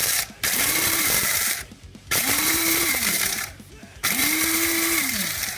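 Electric blade coffee grinder pulsed in four short bursts, grinding whole coffee beans to a coarse grind. In each burst the motor's whine rises as it spins up and sinks as the lid button is let go.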